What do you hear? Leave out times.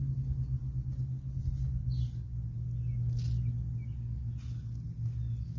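Steady low machine hum, with a few short crunches and knocks of a metal bulb planter being pushed into and pulled out of garden soil, and brief bird chirps.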